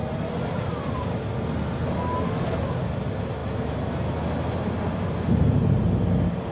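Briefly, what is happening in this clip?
Cabin sound of a Volvo 7000 city bus gathering speed from a stop: engine and transmission running under road noise, with whines that shift in pitch.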